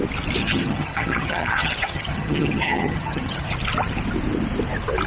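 Water sloshing and gurgling around a kayak, with scattered short knocks and clicks.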